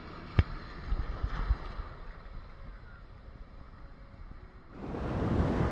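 Ocean surf and wind, with a sharp click about half a second in. From about five seconds in a louder rush of wind on the microphone and breaking waves sets in.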